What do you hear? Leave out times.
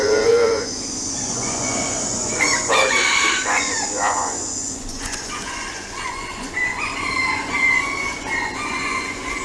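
A rooster crowing.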